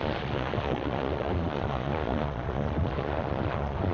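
Heavy, steady splashing of water as people run through shallow water and paddle an inflatable rubber raft.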